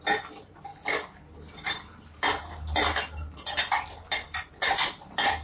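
A hand mixing raw chicken pieces with curd, spice paste and mustard oil in a stainless steel bowl: irregular wet squishes and clinks against the bowl, about two a second.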